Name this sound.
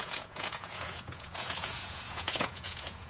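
packaging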